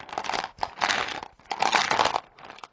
Sound effects > Objects / House appliances
Pills rattling
Stereo recording of pills rolling around in container. Moved by hand
container, rattling, bottle, pills